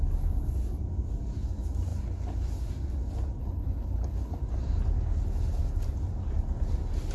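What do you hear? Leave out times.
Low, steady rumble of a Ford Ranger Raptor's 2.0-litre bi-turbo diesel and running gear, heard from inside the cab while the truck creeps along at low speed.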